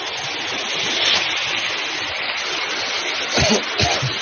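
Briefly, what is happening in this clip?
Steady rushing noise.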